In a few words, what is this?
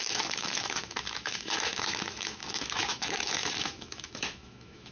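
pack wrapper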